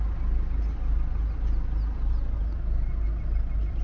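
Safari game-drive vehicle's engine idling with a steady low rumble.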